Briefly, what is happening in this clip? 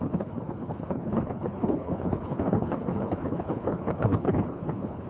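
Wind buffeting the phone's microphone, loud and gusty with an uneven flutter, over a steady low rumble from the ferry.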